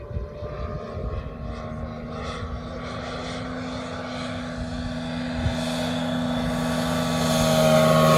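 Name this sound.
RC airplane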